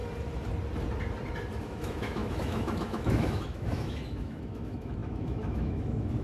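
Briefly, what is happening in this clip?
Electric city bus driving, heard from the cab.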